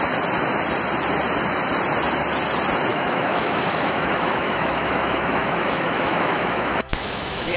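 Steady rush of a fast, rocky river running in rapids. It breaks off abruptly about seven seconds in, and a man starts speaking.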